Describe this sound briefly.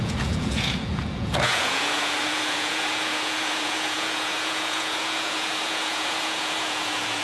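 Milwaukee 6230 deep-cut portable band saw, mounted upright in a stand.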